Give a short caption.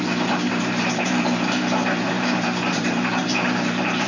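Steady hum and hiss at an even level, with no distinct events.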